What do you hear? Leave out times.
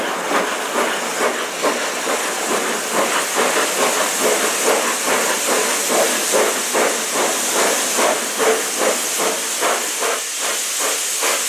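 BR Standard Class 4MT 4-6-0 steam locomotive 75078 working a train, heard from on board: rhythmic exhaust beats over a steady hiss of steam.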